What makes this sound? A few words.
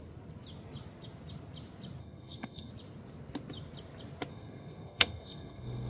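insect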